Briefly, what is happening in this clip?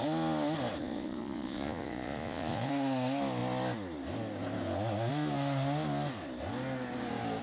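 Stihl chainsaw cutting into a western red cedar log, the engine revving up and down again and again as it bites into the wood and drops back between cuts.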